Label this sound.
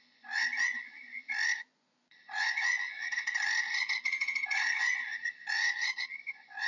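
frog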